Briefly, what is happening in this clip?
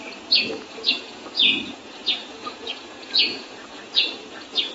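Marker squeaking on a whiteboard as letters are written.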